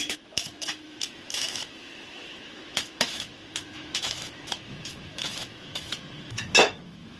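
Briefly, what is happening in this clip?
Stick-welding arc crackling irregularly at a joint of a 1-inch square steel pipe frame.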